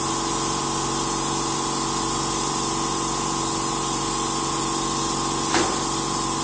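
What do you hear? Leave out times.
TESTEX TU380 salt spray tester running.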